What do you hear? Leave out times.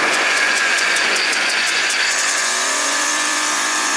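Polaris Trail Boss 250's two-stroke single-cylinder engine running while the ATV is ridden.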